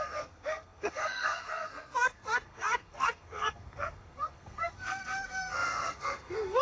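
A dog howling from a moving car's window: a string of short, hoarse cries that rise and fall in pitch, with a longer, louder one near the end.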